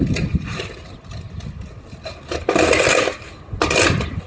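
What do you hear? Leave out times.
Skateboard rolling on rough asphalt, with repeated sharp cracks of the tail popping and the deck and wheels slapping the ground on landings and bails.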